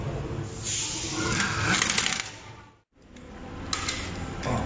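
Auto repair shop background noise: a steady hiss with indistinct clatter and faint voices, fading out to silence about three seconds in, then coming back as quieter office room noise with faint voices.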